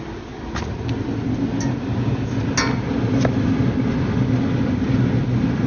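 Steady low hum of a Green Mountain Grills Daniel Boone pellet grill's fan running on the preheated grill, growing louder about half a second in. A few light clicks come from the lid being lifted and the metal tray being handled.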